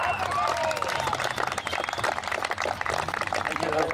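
Crowd clapping steadily, with voices calling out over the applause.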